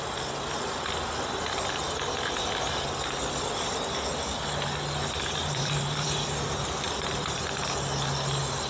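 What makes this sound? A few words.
spray can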